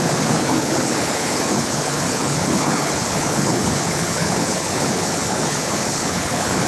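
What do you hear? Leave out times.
Pressure washer jet spraying water onto a car's bodywork, a steady hiss of spray with no breaks.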